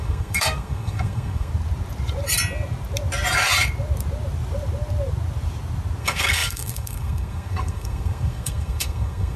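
A spatula scraping and rubbing against a frying pan over campfire embers as toast is turned, in several short scrapes. A sharp click comes about half a second in.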